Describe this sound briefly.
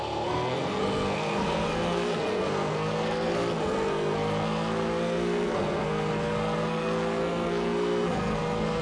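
Jaguar engine of a JP-LM sports prototype heard from the cockpit, pulling hard. The revs fall in steps through downshifts under braking into a slow corner, with brief lifts off the throttle.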